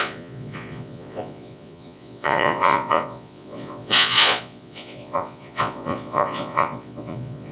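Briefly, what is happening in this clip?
Irregular clicks, knocks and scrapes of metal and plastic parts being handled and fitted together as the grinder holding bracket is bolted onto the arm of a sliding angle grinder stand, with a few louder clacks.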